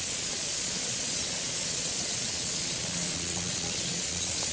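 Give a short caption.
Dense, steady chattering of a large flock of starlings at their evening roost, a continuous hiss-like wall of calls.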